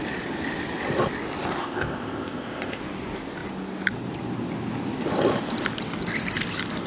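Wind buffeting the microphone over open water, with a couple of brief handling bumps. Near the end comes a run of fine ticks from the spinning reel as it is handled.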